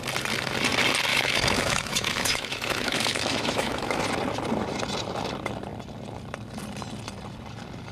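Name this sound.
ice skates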